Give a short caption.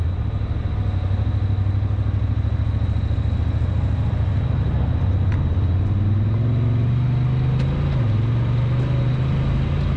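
Honda Talon side-by-side's parallel-twin engine running under varying throttle, its pitch rising and falling repeatedly, over the noise of tyres on a gravel trail.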